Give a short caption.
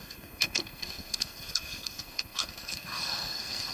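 Sharp plastic clicks and light clatter as the electrical connector is unplugged from a Mercedes-Benz S-Class shifter assembly and the assembly is handled. The clicks are scattered and uneven.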